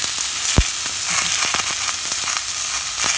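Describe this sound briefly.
Two rib eye steaks sizzling in a hot stainless steel frying pan.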